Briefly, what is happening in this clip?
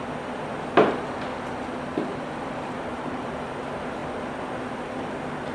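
Room tone with no piano played.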